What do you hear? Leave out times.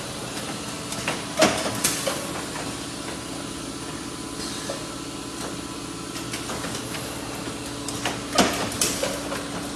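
Sencorp packaging machine running through its cycle.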